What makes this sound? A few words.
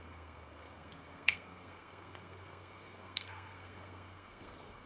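bird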